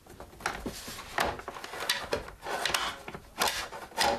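Stand of a Cisco Webex Desk Pro being fitted to the back of the unit: several sharp clicks and knocks as the leg's metal brackets are pressed and snapped into the slots, with plastic handling noise in between.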